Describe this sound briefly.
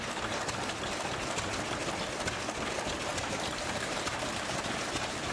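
Vintage stationary engines running steadily together, a Ruston & Hornsby engine nearest, in a continuous rapid mechanical clatter.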